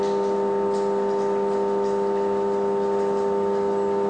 Via Cavallotti, Pavia, Italy - The Silent City II - Electric Generator noise
Electric generator noise recorded in the streed from a gate at the floor level. rain in background.